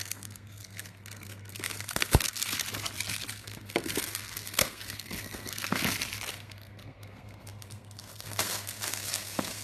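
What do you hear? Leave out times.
Clear plastic shrink-wrap being torn and peeled off a cardboard product box, crinkling and crackling.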